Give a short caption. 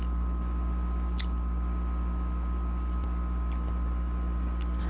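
Steady low hum with a few faint high tones held under it, unchanging throughout. A few faint, scattered clicks of someone chewing fruit are heard over it.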